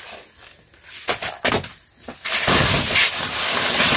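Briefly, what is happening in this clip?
Ears of corn still in their husks tipped out of a woven basket onto a dirt floor.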